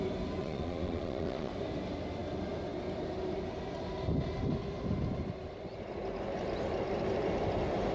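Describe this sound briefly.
Comeng electric train pulling away from a station platform, its motors whining with several steady tones over the rumble of the wheels.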